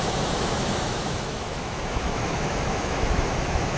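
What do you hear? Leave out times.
Steady rushing noise of the Kapilatheertham waterfall's falling water.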